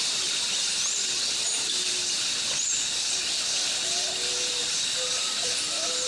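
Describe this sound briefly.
Wild riverside soundscape: a steady high drone of insects with scattered bird calls, including short low notes.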